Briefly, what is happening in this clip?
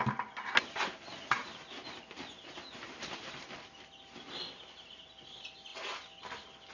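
A plastic scoop digging into a box of dry wood shavings and tipping them into a plastic bucket. The scraping and rustling comes in several short bursts.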